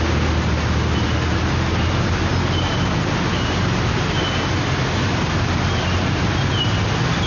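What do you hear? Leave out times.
Road traffic wading through a flooded street: a steady rush of water churned and splashed by tyres.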